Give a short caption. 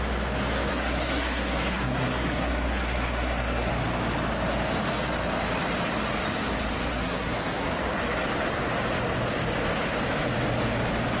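A Hino diesel truck drives past.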